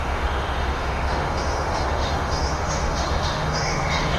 Poznan, borderline of Poznan - hidden pond
afternoon ambience at a small pond hidden in a nearby groove. hum of traffic on a north exit road out of Poznan.
Poznan, Poland, 1 May 2014